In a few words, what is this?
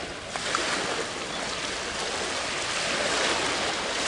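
waves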